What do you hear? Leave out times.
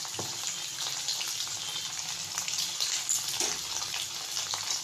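Cornflour-and-maida-coated chicken pieces deep-frying in hot oil in a kadhai: a steady sizzle full of fine crackles and pops, with a few sharper clicks now and then.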